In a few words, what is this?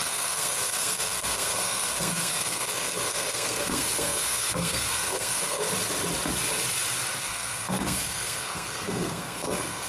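frying onions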